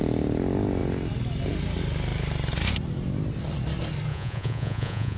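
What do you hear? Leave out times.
Off-road motorcycle engines running at low revs, rising and falling a little as the bikes are ridden slowly over rocks.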